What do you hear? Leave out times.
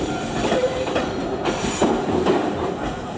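JR Kyushu 817 series electric multiple unit running past close by, its wheels clicking over rail joints.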